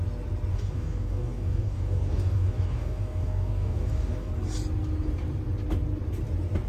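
Steady low rumble of engine and road noise inside a moving road vehicle, with a brief hiss a little under five seconds in.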